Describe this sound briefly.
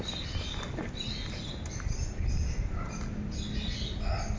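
Cats play-fighting: scuffling and soft knocks as they wrestle.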